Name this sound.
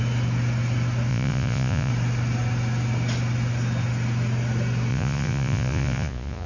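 machine hum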